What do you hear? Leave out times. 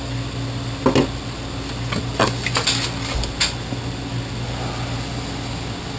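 Scattered sharp clicks and knocks from a plastic GoPro dive housing and its tether cable being handled on a wooden table, over a steady low hum.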